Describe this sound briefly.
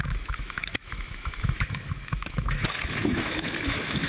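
Rushing whitewater heard from a kayak in a rapid.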